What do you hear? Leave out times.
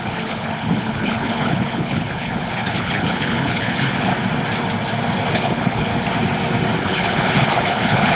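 Holmer T4-30 sugar beet harvester running in the field, its engine and lifting machinery making a steady rumble that grows gradually louder, as if coming closer.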